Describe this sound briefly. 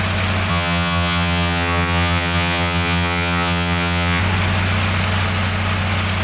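Borewell drilling rig at work: its engine running steadily under the rapid rattle of the percussive drill hammer, with compressed air blasting cuttings out of the borehole.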